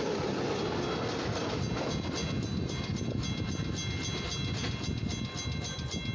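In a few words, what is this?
train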